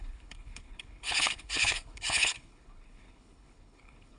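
Three short bursts of airsoft gunfire in quick succession, each under half a second long, coming about a second in.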